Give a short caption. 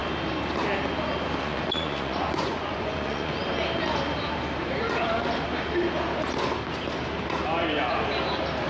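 Tennis balls struck by rackets and bouncing on a hard court during a rally.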